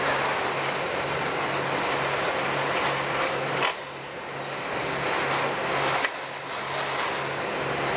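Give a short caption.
Kiesel KMC 600 high-reach demolition excavator, with a six-cylinder Isuzu diesel, running steadily under load as its demolition tool crushes brick and concrete. Rubble cracks and falls as it works.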